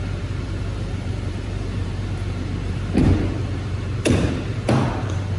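Doors of a 2017 GMC Acadia: a heavy door thump a little over two and a half seconds in, then two sharper clunks about a second and a half later as the rear door is unlatched and opened, over a steady low hum.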